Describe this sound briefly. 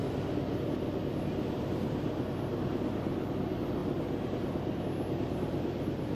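Multirotor drone's propellers and motors running steadily: a constant buzzing hum of fixed pitch with an even hiss over it.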